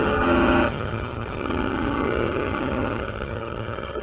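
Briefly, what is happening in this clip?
Kawasaki KX65's small two-stroke single-cylinder engine revving hard as the dirt bike is ridden, its pitch climbing through each gear and dropping as the throttle is eased or it shifts, with wind rumble on the microphone.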